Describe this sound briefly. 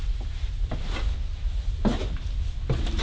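Scattered wooden knocks and creaks of footsteps and bumps on old floorboards and door frames, over a steady low handling rumble.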